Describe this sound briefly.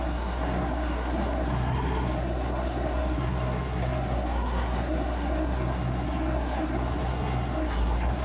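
Bobcat S185 skid-steer loader's turbo diesel engine running steadily while its 911 backhoe attachment digs. The engine note dips briefly a few times as the backhoe works.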